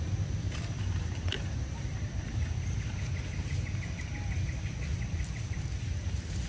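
Outdoor background noise: a steady low rumble with a faint, steady high-pitched tone above it, a single sharp click about one and a half seconds in, and a faint rapid ticking in the middle.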